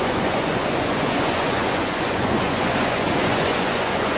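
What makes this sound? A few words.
ocean waves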